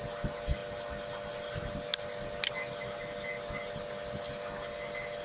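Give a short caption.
Steady electrical hum with a few fixed tones, the background noise of a voice-over microphone setup.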